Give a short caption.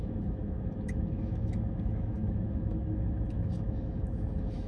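Steady low hum of a car running, heard inside the cabin.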